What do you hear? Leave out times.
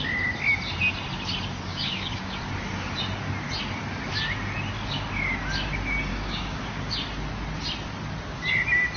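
Birds chirping repeatedly in short, quick notes, some sliding in pitch, over a steady outdoor background hiss and low rumble.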